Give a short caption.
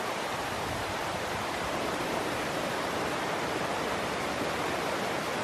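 Running water from a forest stream: a steady, even rushing.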